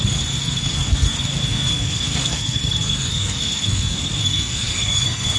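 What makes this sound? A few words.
bird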